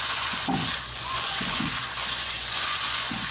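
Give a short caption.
Plastic-gloved hands squishing and kneading wet minced-pork and vegetable dumpling filling in a glass bowl, the gloves crinkling.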